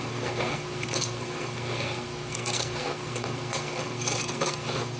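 Scissors snipping through layered cotton quilting fabric in short, irregular cuts, trimming a seam allowance; faint.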